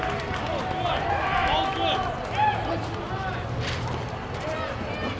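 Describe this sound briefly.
Untranscribed voices and shouts of players and spectators around an outdoor basketball court, with a few sharp knocks from play on the concrete.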